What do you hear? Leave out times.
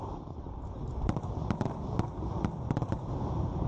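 Fireworks display going off: a continuous low rumble.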